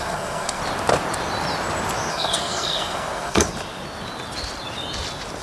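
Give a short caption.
A folding camp chair being set up.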